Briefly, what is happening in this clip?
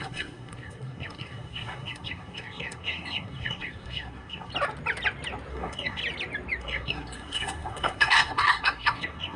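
Bantam chickens clucking again and again.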